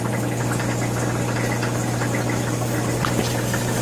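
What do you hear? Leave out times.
Reef aquarium's pumps and water flow running: a steady low hum with a constant wash of trickling, bubbling water.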